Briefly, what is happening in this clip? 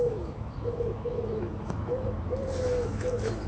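A pigeon cooing over and over in a steady run of short, low coos, some dipping in pitch at their ends.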